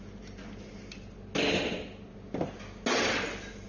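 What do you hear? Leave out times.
Metal parts being handled on a steel workbench.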